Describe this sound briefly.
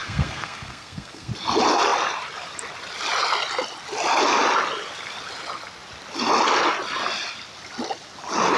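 Small waves washing in at an even pace.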